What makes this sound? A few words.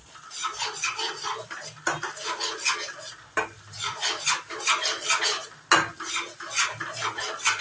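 spoon in pan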